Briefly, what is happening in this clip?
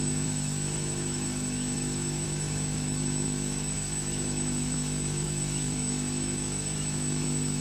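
Steady electrical hum with a thin high whine above it, swelling gently in a slow, even rhythm. It is interference on a wildlife nest-camera's audio feed.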